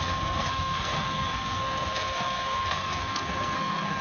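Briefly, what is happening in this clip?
Heavy demolition machinery running steadily, with a low rumble and a constant high whine, and occasional knocks and crunches of breaking material.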